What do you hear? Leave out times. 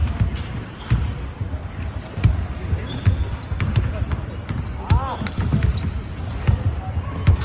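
Basketballs bouncing on a hardwood gym floor in a run of repeated thuds, with sneakers squeaking on the court.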